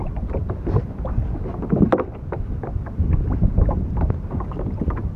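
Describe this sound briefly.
Wind rumbling on the microphone.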